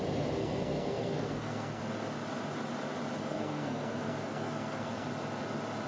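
Steady mechanical hum of running machine-shop machinery, a CNC machining centre among it. About a second in, a low rumble drops away, leaving an even hum with a few held tones.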